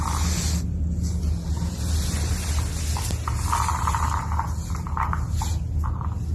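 Puppy nosing and pushing a rubber treat toy across a tile floor: a few short scuffing, scraping noises in the second half, over a steady low hum.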